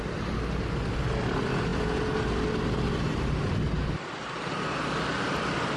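Street traffic: cars and other vehicles running past with a steady low rumble, which eases off about four seconds in. A sharp click comes right at the start.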